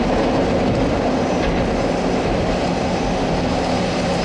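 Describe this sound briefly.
CTA rapid-transit train running through a subway tunnel, heard from the lead car: a steady rumble of steel wheels on the rails with a constant low hum underneath.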